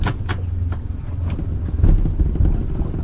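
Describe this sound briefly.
Twin outboard engines running at low throttle, a steady low rumble, while the boat is powered up onto its trailer. Scattered sharp knocks and taps sound over it.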